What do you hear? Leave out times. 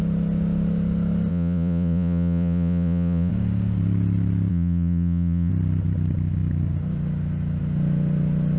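Yamaha MT-07's parallel-twin engine with an Akrapovic exhaust under way: it runs steadily, revs rise and fall.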